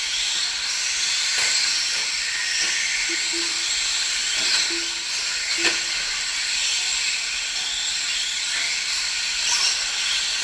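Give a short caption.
Electric 4WD RC short-course trucks racing on an indoor clay track: a steady high whine and hiss from the motors and tyres. Short beeps sound now and then, and a few sharp knocks from the trucks landing or hitting the track.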